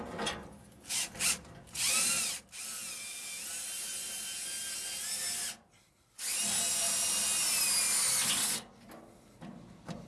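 Cordless drill/driver with a socket on it, run in a few short bursts and then two long steady runs with a brief pause between; the motor whine rises as it spins up. The socket fitted turns out to be the wrong size for the mounting bolt.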